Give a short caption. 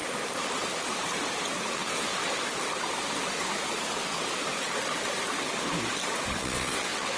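Rocky stream rushing steadily.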